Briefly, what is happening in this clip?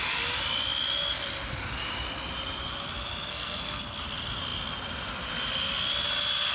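Radio-controlled Tamiya Terra Scorcher buggy with a standard 540 silver-can brushed motor on a 15-tooth pinion, whining as it laps. The motor and gear whine rises as the buggy accelerates and falls as it lets off, over and over, and the sound breaks off abruptly a few times.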